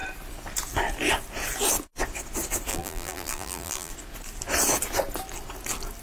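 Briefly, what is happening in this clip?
Close-miked eating of braised pork ribs.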